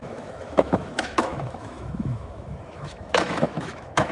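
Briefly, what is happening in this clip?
Skateboard wheels rolling on concrete and wooden boards, broken again and again by sharp clacks of the board popping and landing on tricks. The sound breaks off abruptly a few times where one skate clip cuts to the next.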